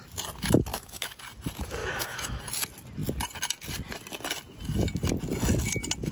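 Digging into dirt with a shovel: a run of scraping, crunching strokes and clicks through the soil, with heavier low thumps in the last couple of seconds.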